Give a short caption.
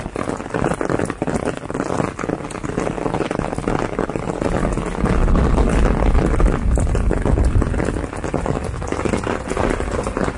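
Steady rain falling on a paved road and the surrounding foliage, an even hiss.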